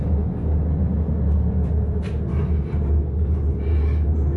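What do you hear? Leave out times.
Cabin noise of a ČD class 814.2 RegioNova diesel railcar running along the line: a steady, loud low drone of the engine and running gear mixed with wheel-on-rail noise and occasional clicks and rattles.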